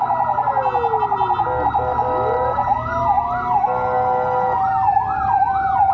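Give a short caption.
Several fire-engine sirens sounding together: a fast pulsing yelp throughout, overlaid by slower wails rising and falling in pitch and quick up-and-down sweeps.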